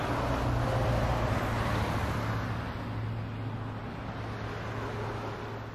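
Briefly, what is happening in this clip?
Road traffic on a busy multi-lane street.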